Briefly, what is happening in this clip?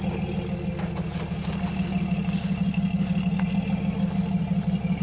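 Jeep Wrangler YJ engine running at low, steady revs as it crawls off-road over rough ground, with scattered light clicks and rattles.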